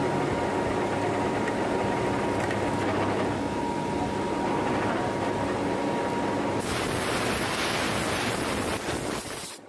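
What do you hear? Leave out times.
Metal lathe running steadily with a steady hum and whine while a tap clamped as a single-point tool cuts an M20x2.5 thread in a metal bar.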